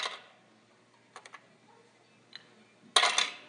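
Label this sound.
plastic bricks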